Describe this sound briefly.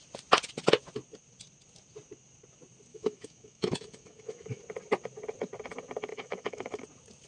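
Scattered light clicks, taps and scrapes of hand work with a screwdriver and screws on a wooden speaker cabinet, coming at an irregular pace.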